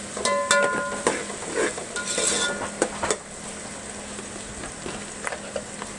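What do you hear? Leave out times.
Sliced onions and whole spices sizzling as they shallow-fry in oil in a large metal pot, with a metal ladle scraping and clinking against the pot as they are stirred.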